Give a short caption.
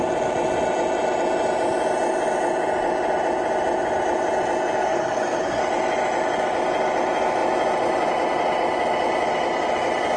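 A scale RC Cat 966 wheel loader model running steadily with a mechanical hum.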